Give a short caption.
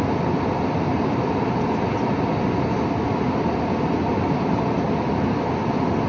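Steady cabin noise inside an Airbus A320neo airliner in flight: the constant low rumble of the engines and the air rushing past, with a faint steady hum.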